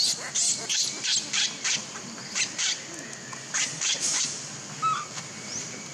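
Baby macaque screaming in short, shrill cries, about three a second at first, then in a few spaced pairs and threes that stop by about halfway through.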